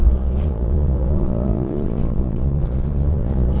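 Audi Q3's 2.0 TDI four-cylinder turbodiesel heard from inside the cabin, pulling the car round and out of a roundabout, a steady low rumble whose note rises for a moment around the middle.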